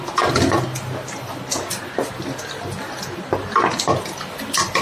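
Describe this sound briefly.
Wooden spatula scraping and knocking against a metal kadai as eggs are stirred and scrambled, with a steady sizzle of the eggs frying in oil underneath. The knocks come in small clusters, several times.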